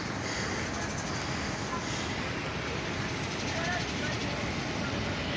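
Steady rumble of heavy surf breaking on a beach in a strong swell, its hiss turning duller a moment in.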